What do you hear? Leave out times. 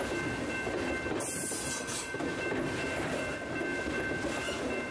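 Loaded freight cars rolling past close by.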